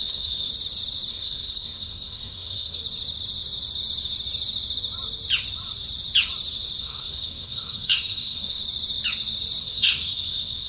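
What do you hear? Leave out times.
Outdoor birdsong over a steady high insect buzz.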